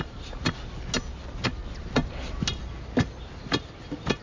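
Hammer blows struck at a steady pace, about two a second, sharp knocks with no ringing between them, at an upright timber post.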